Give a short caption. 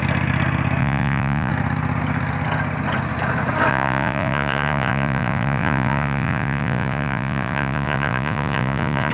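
Walker ride-on mower's engine running steadily as the mower is driven around.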